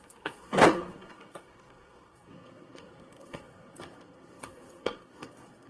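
A door thuds once about half a second in, the loudest sound, followed by a string of light footsteps and small clicks on a wooden parquet floor.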